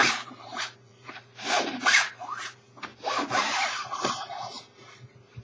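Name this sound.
jacket fabric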